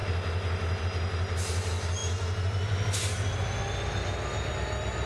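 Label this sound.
diesel locomotive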